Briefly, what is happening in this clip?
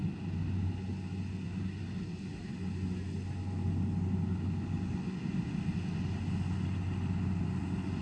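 Rice combine harvester's diesel engine running steadily at work, a low drone.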